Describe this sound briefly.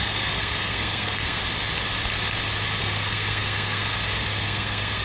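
Cockpit drone of a CASA NC-212-200 Aviocar's twin Garrett TPE331 turboprop engines and propellers in steady low-level cruise: a strong, steady low hum from the propellers under a dense, even rush of engine and airflow noise.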